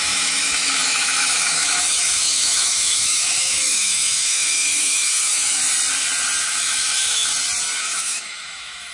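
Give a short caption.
Angle grinder working on steel tubing.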